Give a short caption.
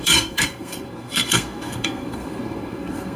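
Metal tongs clinking and knocking against the Ninja Foodi's cooking basket as a pork roast is turned and centred.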